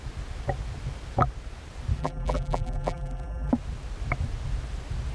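Sound picked up by a camera held underwater in a lake: a steady muffled low rumble, with irregular sharp clicks and taps, about nine of them, the loudest about a second in.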